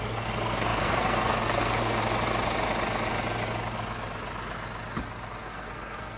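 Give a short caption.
Scania R450's 13-litre straight-six diesel idling steadily.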